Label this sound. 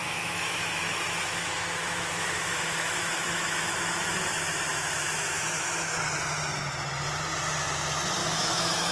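heavy machinery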